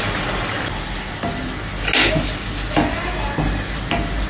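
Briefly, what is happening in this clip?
Utensil sounds from a wok on the stove over a steady low hum.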